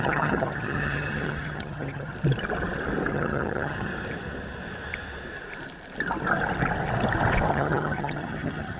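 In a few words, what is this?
underwater water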